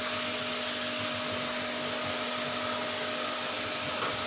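Steady blower-like whooshing hum at an even level, with a faint steady tone running under it, the continuous noise of a kitchen fan or burner. A light clink a little after three and a half seconds in.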